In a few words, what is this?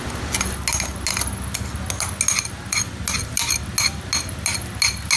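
spoon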